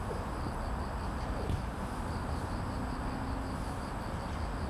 대한민국 서울특별시 서초구 반포본동 1107 - Banpo Jugong Apartment, Cricket, Street
Banpo Jugong Apartment, Cricket, Street
반포주공1단지, 저녁, 풀벌레, 자동차
8 September, 17:59